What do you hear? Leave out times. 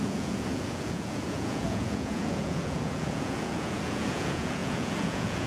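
Steady rushing and churning of water alongside the hull of the paddle steamer Stadt Rapperswil, its wash running close against a rock embankment, with a low hum beneath.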